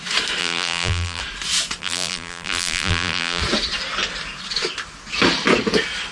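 Scattered light knocks, clicks and scuffs from handling tools and parts, with a few brief hissing or rubbing noises; the loudest knocks come about five and a half seconds in.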